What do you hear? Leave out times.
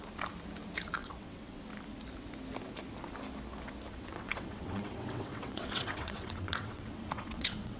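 Close-miked chewing and mouth sounds of a person eating rice and grilled meat, with scattered soft clicks as a plastic fork picks at food in aluminium foil takeaway trays.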